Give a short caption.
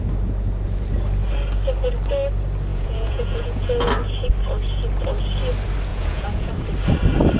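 Wind buffeting the microphone and sea water rushing past a sailing yacht.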